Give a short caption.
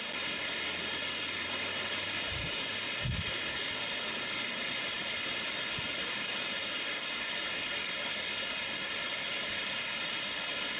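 Steady outdoor background hiss, broken by a few brief low thumps.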